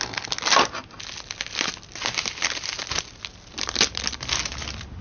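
Clear plastic packaging bag crinkling and rustling as it is handled and opened around a doll. Irregular crackles, with two sharper, louder ones about a second in and about four seconds in.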